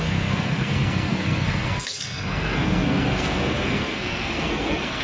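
Metal hand tools working on a scooter's underside: one sharp metallic clink with a brief ring a little over one and a half seconds in, over a steady hum and hiss.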